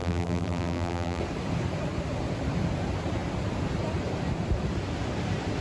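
Waterfall and river cascades: a loud, steady rush of falling water.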